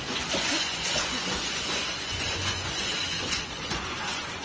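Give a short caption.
Automatic paint-can filling line running: a steady mechanical din with frequent irregular clicks and clanks of tin cans knocking together on the conveyor and rotary table.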